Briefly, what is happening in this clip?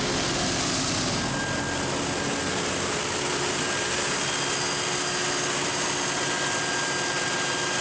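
MTU 12V4000 V12 diesel engine of a 1650 kW generator set running steadily at constant speed, with a steady high whine over the engine noise, heard inside the set's enclosed container.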